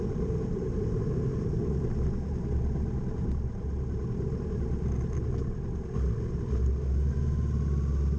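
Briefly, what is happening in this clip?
Kawasaki Z650 motorcycle engine running under way, its note rising and falling as the throttle is opened and closed.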